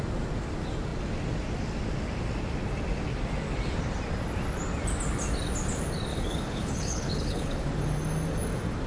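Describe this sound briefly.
Steady low outdoor background rumble.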